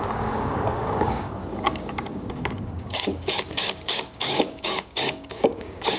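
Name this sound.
cordless driver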